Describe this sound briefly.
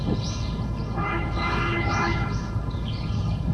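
Small birds chirping and twittering outdoors over a steady low background hum.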